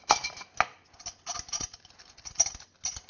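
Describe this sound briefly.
Rapid light metallic clicks and clinks as the bedplate of a Mini Cooper S N14 engine is worked loose and lifted off the block after its bolts are out.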